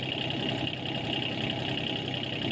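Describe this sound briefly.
Lovol FR18E2-U mini excavator's diesel engine idling steadily.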